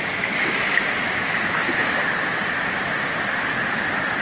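Rain-swollen river rushing over rocks below a waterfall: a steady, loud rush of churning water.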